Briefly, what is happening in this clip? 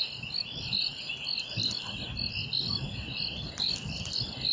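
Crickets chirring in a steady, pulsing chorus.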